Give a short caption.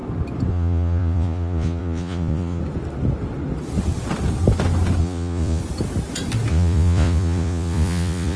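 Workshop noise: a steady low machine hum with scattered clinks of metal parts being handled on a tablet press and bench.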